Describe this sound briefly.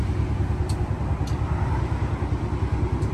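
A steady low rumble of an engine running, with a few faint clicks over it.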